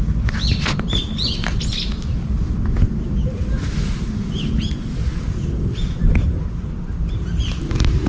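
Small birds chirping in short, repeated high calls, with a couple of sharp knocks and a steady low background rumble.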